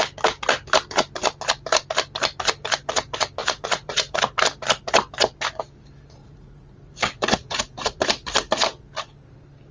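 A tarot deck being shuffled in the hands: a rapid, even run of soft card clicks, about six a second, which stops about five and a half seconds in and starts again for a shorter run after a pause, followed by a few faint taps as a card is laid down.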